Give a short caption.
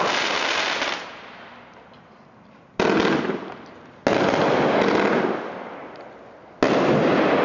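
Aerial fireworks shells bursting one after another, each sudden bang trailing off in a fading crackle.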